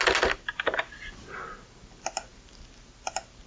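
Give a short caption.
Typing on a computer keyboard.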